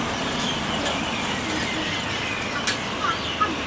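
Steady background noise of an open-air street-food stall with faint high chirps, and a few short sharp clicks about three seconds in, the first the loudest.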